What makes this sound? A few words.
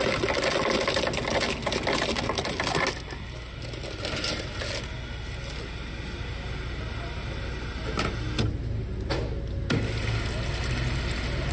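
ice dispenser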